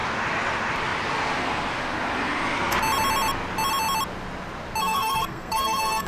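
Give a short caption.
Mobile phone ringing with a trilling double-ring ringtone.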